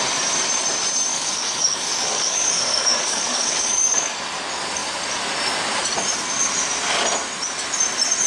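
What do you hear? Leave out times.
Freight train of coal hopper wagons rolling past: a steady rumble and clatter of steel wheels on the rails with the odd knock.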